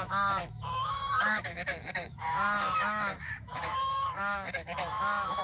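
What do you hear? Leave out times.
White domestic geese honking together, in quick bouts of repeated loud calls with short pauses between the bouts.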